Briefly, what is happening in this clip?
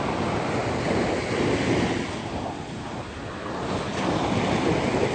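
Small surf breaking and washing up on a sandy beach.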